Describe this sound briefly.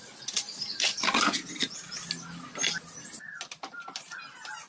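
Irregular metallic clinks, taps and knocks of bolts, tools and engine parts being handled while a 100cc motorcycle engine is taken apart, with rustling in between.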